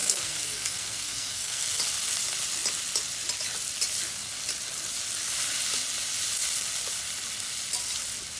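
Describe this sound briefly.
Sliced onions sizzling in hot oil in a metal kadai while a metal spatula stirs and scrapes them.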